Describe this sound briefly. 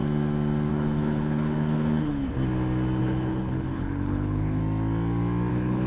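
2022 Benelli TNT 125's air-cooled 125 cc single-cylinder engine through its stock exhaust while being ridden, heard from the rider's seat.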